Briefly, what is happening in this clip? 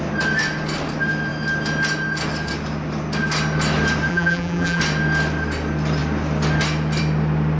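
Hexagonal wire netting (gabion) machine running, with a steady hum under rapid metallic clattering and knocking and a high tone that comes and goes.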